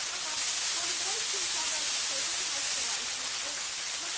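Steady hiss from the recording chain, strongest in the treble and constant throughout, with faint speech barely showing beneath it.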